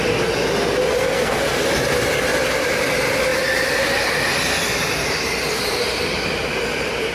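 Racing go-karts running at speed on an indoor track: a steady motor whine that drifts slightly in pitch over tyre and track noise.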